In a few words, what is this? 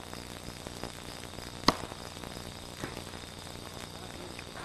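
hiss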